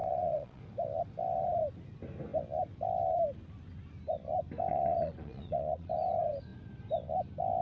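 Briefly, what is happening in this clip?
Spotted dove cooing.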